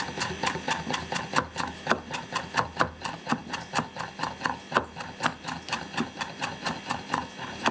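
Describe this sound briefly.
Chef's knife mincing garlic on a wooden cutting board.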